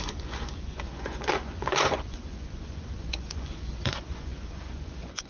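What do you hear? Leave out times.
Rustles, soft knocks and clicks as a laptop and spiral notebooks are handled and slid into a bag.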